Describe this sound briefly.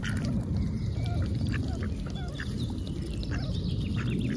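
Mallard ducks feeding close by: quiet quacks and the rapid clicking of bills dabbling in puddle water.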